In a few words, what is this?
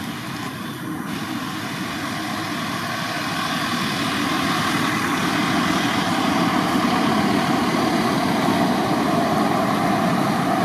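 background noise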